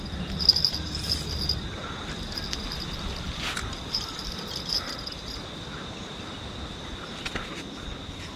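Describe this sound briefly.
Insects chirring in one steady, unbroken high-pitched trill, fairly faint, with a few soft clicks scattered through it.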